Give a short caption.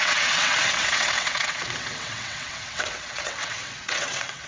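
Crab claws stir-fried in a steel wok: the hard shells clatter and scrape against the metal as a perforated steel skimmer turns them, over a frying sizzle.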